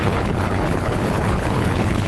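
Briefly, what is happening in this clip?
Motors and propellers of a remote-controlled hovering drone, heard from the craft itself: a loud, steady whir whose tone shifts a few times, with wind buffeting the microphone.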